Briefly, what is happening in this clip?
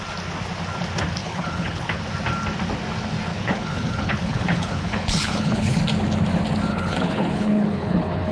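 Excavator's diesel engine running under load with its travel alarm beeping at a steady rate.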